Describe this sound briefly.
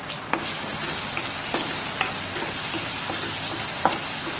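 Tomato-onion masala sizzling in hot oil in an iron kadhai, stirred with a spatula that scrapes and knocks against the pan a few times.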